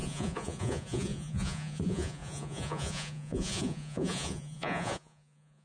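Wooden rolling pin rolling out thin dough wrappers on a floured silicone mat: repeated knocks and rubbing strokes over a steady low hum. It all cuts off abruptly about five seconds in.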